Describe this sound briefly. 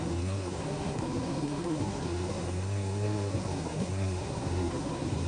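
Steady mechanical hum inside a truck cab.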